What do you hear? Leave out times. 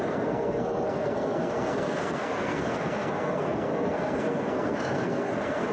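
Tram running steadily at speed, heard from inside the car: a continuous rumble of wheels on rail under a faint steady hum, with a few short clicks from the track.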